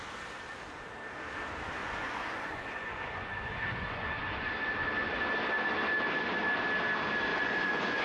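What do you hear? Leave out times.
Boeing 747-400F freighter's four Rolls-Royce RB211 turbofans at takeoff thrust as it climbs out overhead.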